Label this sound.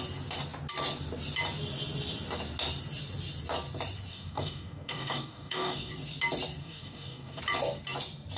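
spoon stirring pan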